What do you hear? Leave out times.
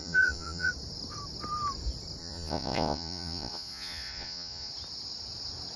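Steady high-pitched drone of an insect chorus.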